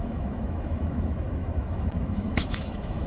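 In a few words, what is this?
air rifle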